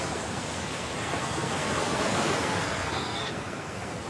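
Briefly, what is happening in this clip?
Ocean surf washing onto a beach.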